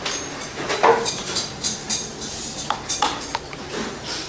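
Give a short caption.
Stainless steel spoon clinking and scraping against stainless steel and earthenware bowls as rice is scooped and stirred into soup.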